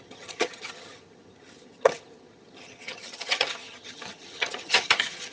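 Paper handling: magazine pages and a folded loose sheet rustling and crinkling as the sheet is pulled out and opened. There is a sharp tick about one and a half seconds in, and the rustling gets denser in the second half.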